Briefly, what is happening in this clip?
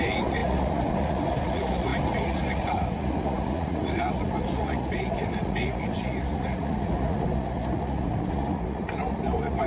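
Steady low road and engine rumble inside a moving car's cabin, with scattered small clicks and mouth sounds over it.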